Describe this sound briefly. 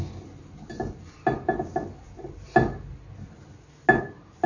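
Irregular clinks and taps, about ten in all, of a spatula knocking against the bowl and the bowl against a glass blender jar as flour is scraped out into the jar.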